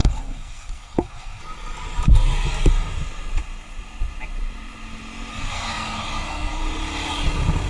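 A few sharp knocks against a helmet-mounted microphone, the loudest a little past two seconds in, then a motorbike engine and wind rumble as the bike pulls away, the engine note rising slowly as it picks up speed.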